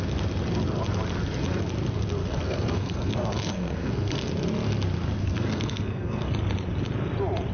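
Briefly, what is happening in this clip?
Classic 500 cc racing motorcycles running on the starting grid, a steady low engine drone.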